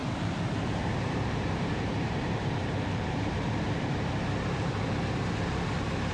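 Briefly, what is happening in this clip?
1965 Mercury Montclair's 390 V8 running steadily soon after a cold start, its exhaust sounding rough through worn mufflers.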